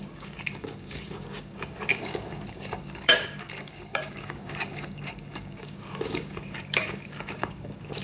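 Close-miked eating of bakso meatball soup: chewing, with a spoon clinking and scraping in a ceramic bowl and stirring through the broth. The sharpest knock comes about three seconds in.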